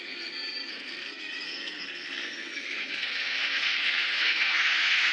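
B-2 stealth bomber's four jet engines at takeoff power during the takeoff roll. A steady rushing jet noise carries a thin whine that slowly rises in pitch, and it swells much louder from about two and a half seconds in.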